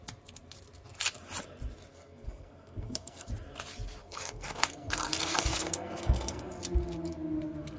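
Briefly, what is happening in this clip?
The paper wrapper of a roll of 20-cent coins being torn open by hand: a few scattered clicks.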